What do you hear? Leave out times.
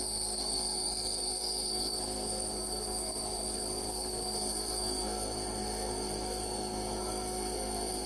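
Compressor nebulizer running: a steady electric motor hum with a thin high-pitched whine over it.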